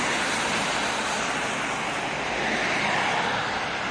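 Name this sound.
motorcycle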